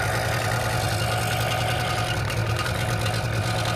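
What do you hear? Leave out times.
Scroll saw running with its blade cutting through stacked wood, a steady machine hum under the cutting.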